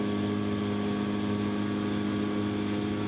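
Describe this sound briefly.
Challenger II light aircraft's engine and propeller droning steadily in level flight, heard from inside the open cockpit, with an even hiss over the drone.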